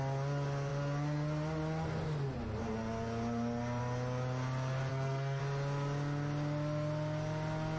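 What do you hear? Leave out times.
Saloon race car's engine at full throttle, heard from inside the cabin.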